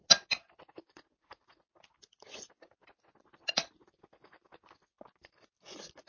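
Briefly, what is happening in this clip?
Close-up eating sounds: a person chewing mouthfuls of rice with scrambled egg, snow peas and sliced sausage, with irregular wet chewing and crunching and sharp clicks of the spoon scooping against the bowl.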